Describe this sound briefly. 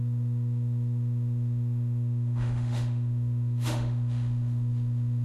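Steady low electrical hum with a stack of even overtones.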